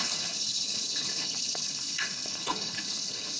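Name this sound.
throttle linkage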